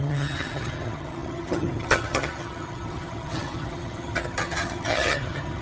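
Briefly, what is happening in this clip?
WE67K 125-ton CNC hydraulic press brake idling with a steady hum, while a steel sheet is slid and set against its back gauge and die, giving scattered clanks and taps.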